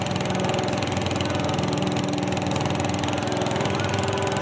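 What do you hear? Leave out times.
Small wooden river boat's engine running steadily under way, a constant drone, over the rush of water from the wake.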